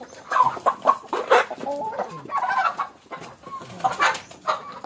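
Rhode Island Red hybrid hens clucking and squawking in many short, broken calls while they are caught and held by hand, with sharp scuffling noises among the calls.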